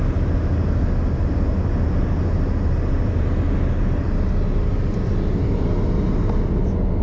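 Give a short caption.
A car driving at motorway speed, heard from inside: a steady low rumble of tyres on the road and engine.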